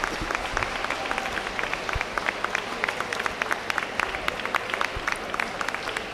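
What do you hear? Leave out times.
Audience applauding.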